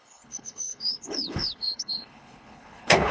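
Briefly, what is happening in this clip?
A few quick, high, falling bird chirps.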